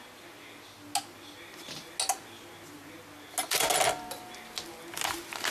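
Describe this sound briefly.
Hand-operated PFS-200 impulse heat sealer sealing a poly bag: a few light clicks.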